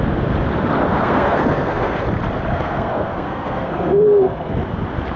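Whitewater rushing and churning around a plastic whitewater kayak. About four seconds in there is one short hooting call from a person.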